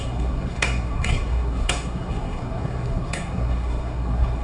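About half a dozen short, sharp crunches and clicks, irregularly spaced, of someone eating hard sugar-glass candy from the cupcake tops, over a low steady hum.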